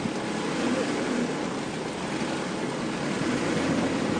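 Steady running noise of a small boat's motor under way, with water rushing past the hull.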